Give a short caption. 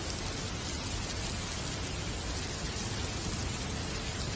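Steady rain falling, an even, unbroken hiss that holds the same level throughout.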